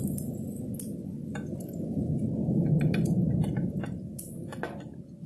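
Utensils clinking in scattered light taps against a speckled enamel camp plate as a grilled steak is served, over a steady low rumble that fades near the end.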